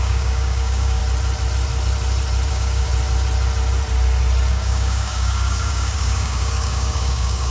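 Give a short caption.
2001 Dodge Viper GTS ACR's 8.0-litre V10 idling steadily, its sound concentrated very low.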